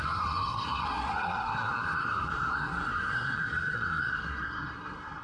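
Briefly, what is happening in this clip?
Police siren wailing in slow rising and falling sweeps over a low engine rumble.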